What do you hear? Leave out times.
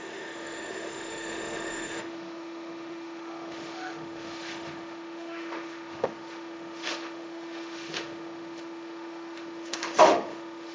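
Flatbed inkjet printer running.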